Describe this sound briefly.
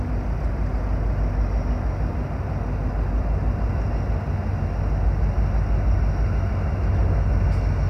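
Low, steady rumble of an approaching train that slowly grows louder, with a few sharp clicks.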